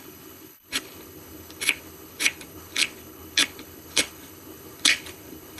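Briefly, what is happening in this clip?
A tiny kitchen knife slicing through a small onion and tapping a miniature wooden cutting board.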